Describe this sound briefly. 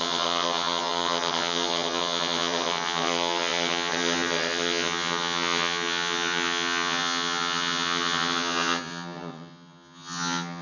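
Supercharged mini rod pulling-tractor engine running hard at high revs under load, its pitch slowly climbing.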